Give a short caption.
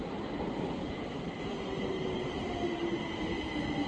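Stockholm metro train arriving at an underground station platform, its rumble growing steadily louder as it approaches.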